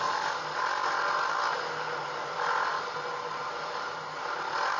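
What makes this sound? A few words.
dirt bike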